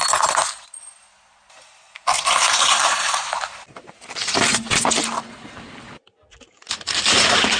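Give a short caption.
A car tyre rolling over and crushing small brittle objects, heard in a run of separate short takes: crackling, crunching and glass breaking, including small glass vials of coloured sand snapping and raw eggs cracking. Each take starts and stops abruptly.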